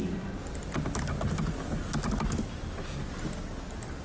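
A short run of keystrokes on a computer keyboard, clustered from about a second to two and a half seconds in.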